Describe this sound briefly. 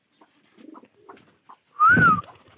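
A person whistling short, loud calls to pigeons being let out of their loft.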